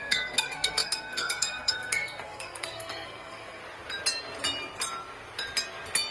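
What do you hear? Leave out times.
A row of water-tuned drinking glasses is struck one after another by a mallet arm on a moving model train locomotive, each clink ringing out a clear note at a different pitch to play a tune. The strikes come in quick runs.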